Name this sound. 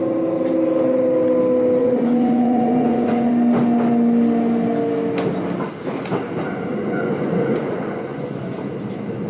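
electric train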